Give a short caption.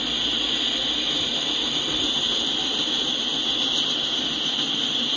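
Freight cars rolling past on the rails: a steady rolling noise of steel wheels on track, with a strong high hiss over a lower rumble.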